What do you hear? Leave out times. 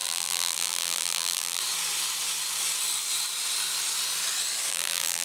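Handheld angle grinder (marble cutter) running steadily with a high whine while cutting a stone slab.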